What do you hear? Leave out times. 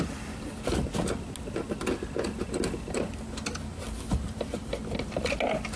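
Irregular light clicks and knocks of the hard plastic overhead console and its small bolts being handled as the console is pushed up into the headliner and held in place.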